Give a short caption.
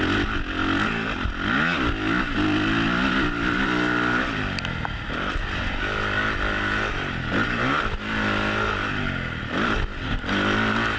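Honda CRF450 motocross bike's single-cylinder four-stroke engine with a Yoshimura twin exhaust, ridden hard on a dirt track: it revs up and drops off again and again as the rider accelerates and shuts the throttle between jumps and corners.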